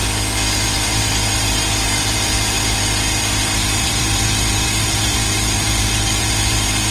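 Homemade gasoline burner, its fuel atomized with compressed air, running steadily in its flame tube: a constant rushing noise with a steady hum underneath.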